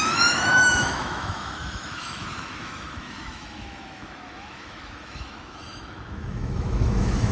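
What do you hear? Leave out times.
Emergency vehicle siren in wail mode.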